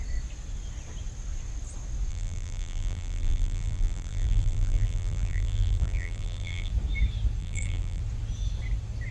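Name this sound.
birds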